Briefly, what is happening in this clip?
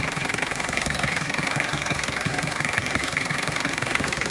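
Diesel engine of an old Mitsubishi pickup idling steadily with an even pulse.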